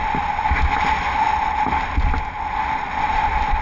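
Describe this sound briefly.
Mountain bike riding fast down rough singletrack: wind rumbles on the microphone while the tyres and frame rattle over loose stones, with sharp knocks from bumps. Over most of the ride a steady buzzing tone comes and goes.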